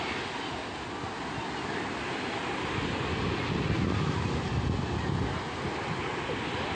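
Surf breaking and washing up on a sandy shore, with wind on the microphone. A louder low surge comes about halfway through.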